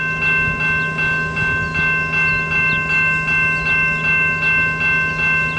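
Railroad grade-crossing bell ringing steadily at about two and a half strokes a second, over the low steady drone of a distant diesel locomotive.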